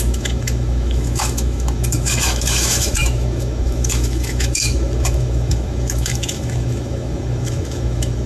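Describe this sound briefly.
A metal spoon scrapes and clinks against a stainless steel bowl of crushed ice, with the ice crunching and rattling, in several short bouts.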